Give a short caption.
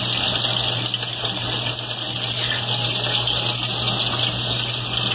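Steady hissing kitchen noise from stovetop cooking, with a low steady hum underneath.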